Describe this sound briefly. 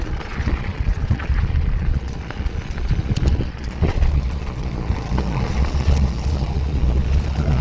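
Wind buffeting the microphone as a mountain bike rolls fast down a dirt forest trail, with tyre rumble over dirt and leaf litter and small rattles and knocks from the bike.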